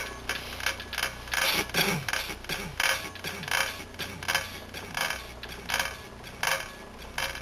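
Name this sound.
clicking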